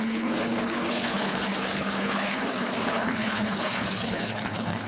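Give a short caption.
A pack of hobby-class pickup race trucks running at racing speed around the oval, several engines going at once, their pitch rising and falling as the trucks pass and work through the turns.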